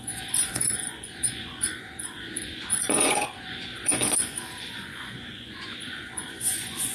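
Light taps and handling of a clear plastic ruler on paper over a wooden table, with two short, louder scratchy strokes about three and four seconds in: a pencil drawing a straight line along the ruler's edge.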